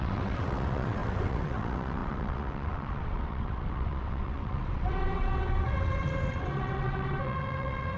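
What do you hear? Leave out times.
Tractor engines running steadily in a convoy, with horns sounding over them.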